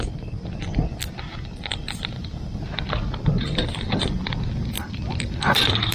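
Wood fire crackling and popping in a metal fire grate: scattered sharp snaps all through, with one louder knock or bang about five and a half seconds in.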